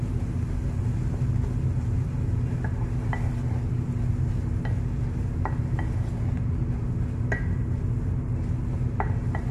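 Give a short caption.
A spatula scraping and clicking against the sides of an aluminium pressure cooker as onions and ginger-garlic paste are stirred and fried, with scattered light taps and one sharper knock late on. Under it runs a steady low hum.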